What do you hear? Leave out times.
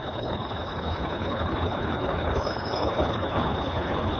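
English Electric Class 40 diesel locomotive working a train, its turbocharger whistle wavering in pitch over the engine noise.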